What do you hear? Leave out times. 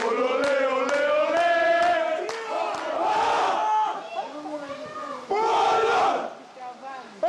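Football supporters in the stands singing a chant together over regular hand-clapping.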